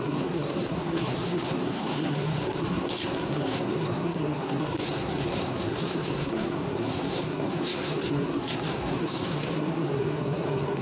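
Ragdoll kittens at play: bursts of scratchy rustling from claws and paws on straw and sisal toys, with a couple of sharp clicks, over a steady low hum.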